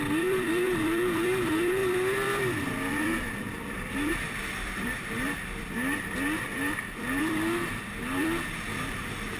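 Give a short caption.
Snowmobile engine idling with a low steady hum.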